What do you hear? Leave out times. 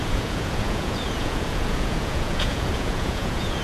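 Outdoor ambience on horseback: a low, uneven rumble of wind and camera movement as the horse walks, with a few faint, short, falling bird chirps.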